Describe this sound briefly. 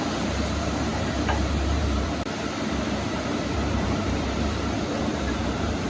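A machine running steadily, a low hum under an even noise.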